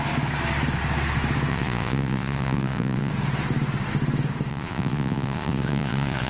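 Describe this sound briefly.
Motor vehicle engines running close by, motorcycles and a truck, as a steady low hum with road noise over it.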